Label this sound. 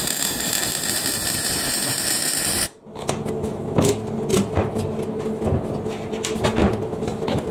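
MIG welder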